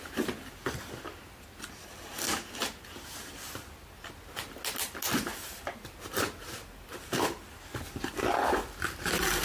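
Scissors cutting and scraping along the packing tape of a cardboard box: a string of separate sharp snips and scrapes, then a longer rustle of tape and cardboard near the end as the box is pulled open.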